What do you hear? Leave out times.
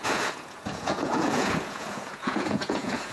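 Plastic wrapping and a cardboard box rustling and crinkling in irregular bursts as hands handle a wrapped new crankshaft.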